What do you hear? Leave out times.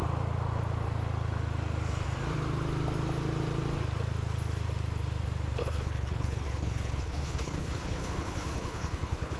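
Motorcycle engine running under way, its pitch stepping up and down several times as the rider changes speed or gear.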